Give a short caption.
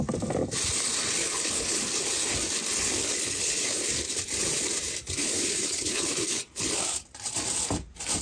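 Aluminium foil being torn off and crinkled as it is pressed down around the rim of a pot.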